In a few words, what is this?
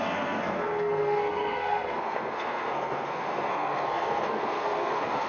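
passenger train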